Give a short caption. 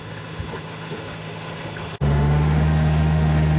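Mahindra tractor's diesel engine running steadily while puddling a flooded paddy field.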